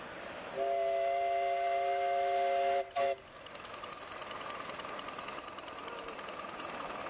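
Miniature live-steam locomotive sounding its steam whistle: one long blast of about two seconds with several notes sounding together as a chord, then a short toot. The locomotive then pulls away, its exhaust beating in quick, regular chuffs over a hiss of steam.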